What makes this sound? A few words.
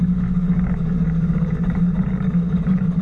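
boat engine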